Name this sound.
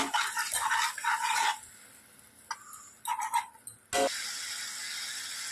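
cooking pan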